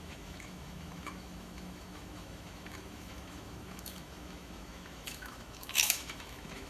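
A square saltine cracker bitten and chewed, with small crunches and one sharp, loud crunch about six seconds in. Under it runs a faint low hum.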